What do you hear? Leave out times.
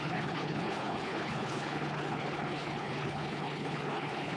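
A steady low hum under a wide, even hiss, unchanging in level.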